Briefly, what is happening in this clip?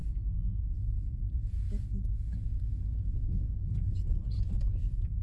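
Car interior road noise: the engine and tyres giving a steady low rumble as the car drives along a rough village road, heard from inside the cabin.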